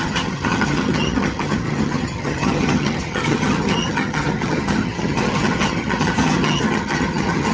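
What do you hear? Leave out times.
Freight train of empty flatcars rolling past, its steel wheels clicking and clattering over the rails.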